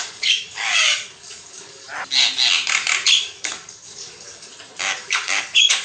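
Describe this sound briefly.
Javan myna singing without a pause: rapid dry clicking rattles and harsh chatter, broken by loud short whistles that fall in pitch.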